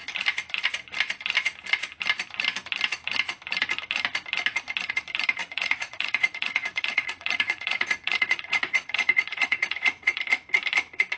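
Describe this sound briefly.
Rapid metallic clicking as a workshop press is worked to press a tie rod end.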